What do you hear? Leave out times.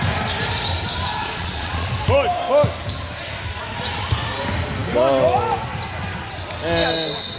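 Indoor youth basketball game in a reverberant gym.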